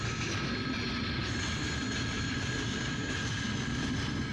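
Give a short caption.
Freight train wagons rolling past on the rails: a steady low rumble of wheels.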